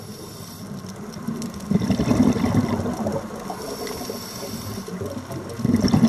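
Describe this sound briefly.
Underwater recording of a diver's exhaled breath bubbling.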